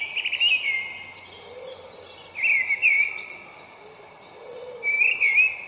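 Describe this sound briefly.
Woodland birdsong.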